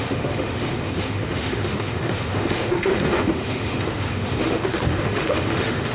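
Cardboard box handled and turned over in the hands: faint rubbing and a few light taps over a steady low background noise.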